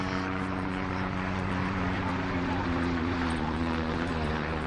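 A loud, steady engine drone made of several held tones, one of them slowly rising in pitch.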